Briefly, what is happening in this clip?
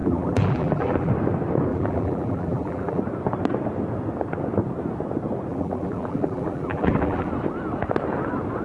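Fireworks display: a continuous barrage of aerial shell bursts, many sharp bangs over a rumbling crackle.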